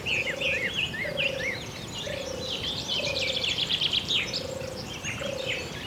Calot, Azillanet, France - Spring in the garden: Oriole and other birds
Sound recording in the garden during spring: Oriole (Loriot) is singing, some others birds around and a few chicken in background. A light wind in the trees in background.
Recorded with a MS setup Schoeps CCM41+CCM8 in a Cinela Zephyx windscreen, on a Sound Devies 633 Recorder.
Recorded on 3rd of May 2017 in the early morning in my garden in South of France.
3 May 2017